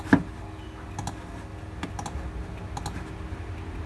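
Short sharp clicks, roughly one a second with a louder one just after the start, from entering a password on a DVR's unlock screen.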